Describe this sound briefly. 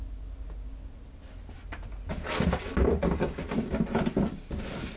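A cardboard shoebox being handled.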